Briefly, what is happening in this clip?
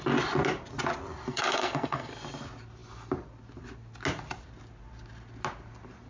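Small hand-work noises on a Husqvarna 236e chainsaw's clutch cover and chain brake assembly: a screwdriver tip and steel brake linkage clicking and clinking against the metal parts and plastic cover as the new brake band's pin is worked into place. Scattered sharp ticks.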